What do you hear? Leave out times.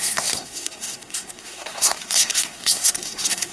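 A small stack of Pokémon trading cards being slid and flicked through by hand, the cards rubbing and snapping against each other in irregular short clicks and rustles.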